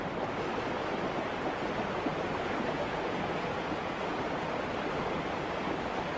豐原里, Taitung City - irrigation waterways
Farmland irrigation waterways, The sound of water
Zoom H2n MS + XY